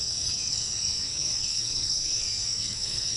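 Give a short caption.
Steady chorus of crickets and other insects, a high continuous trill, with a bird giving short falling whistles in twos and threes now and then.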